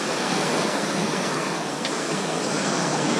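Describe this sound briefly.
Small North Sea waves breaking and washing up a sandy beach.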